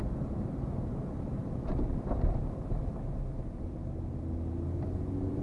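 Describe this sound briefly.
Toyota Chaser's 1JZ-GTE turbocharged inline-six, freshly fitted with new iridium spark plugs, heard from inside the cabin while driving.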